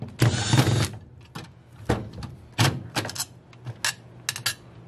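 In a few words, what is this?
cordless drill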